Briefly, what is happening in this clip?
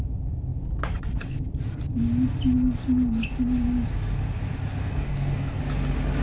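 Small clicks, knocks and scrapes of plastic LED bulbs being handled and screwed into the sockets of a power strip.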